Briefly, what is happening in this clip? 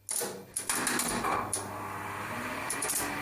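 1970s Express Lifts relay controller and lift machinery during a run.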